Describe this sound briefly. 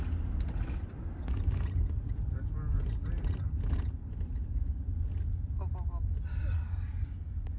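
Steady low rumble of a car's engine and tyres heard from inside the cabin while driving, with faint voices in the background.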